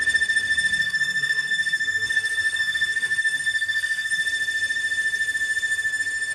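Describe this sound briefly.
Lathe boring tool cutting inside a spinning metal hub and squealing with a high, steady, whistle-like tone, the kind of squeal that comes from tool chatter.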